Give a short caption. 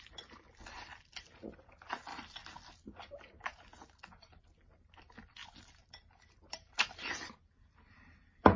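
Close-miked eating sounds: instant noodles being slurped and chewed in irregular bursts.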